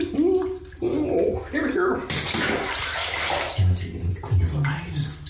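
Bath water splashing and sloshing in a bathtub for about a second midway, as a wet Sphynx cat is handled in shallow water. A voice makes short wordless sounds before it, and a few low bumps follow near the end.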